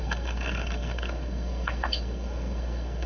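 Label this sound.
control knob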